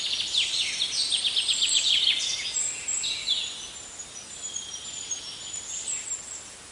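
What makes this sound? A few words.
bird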